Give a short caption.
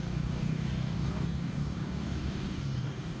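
Street traffic heard from a moving cyclo.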